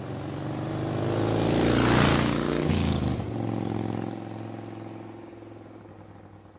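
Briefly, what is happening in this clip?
Engine of a passing vehicle.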